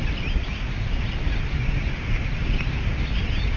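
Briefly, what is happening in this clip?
Snowstorm wind buffeting an outdoor microphone: a low, steady rumble under a hiss.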